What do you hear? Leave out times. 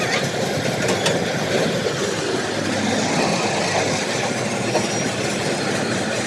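Kartar combine harvester running.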